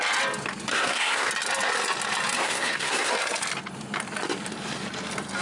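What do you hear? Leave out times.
Push broom sweeping broken concrete chips and grit across asphalt onto an aluminum scoop shovel.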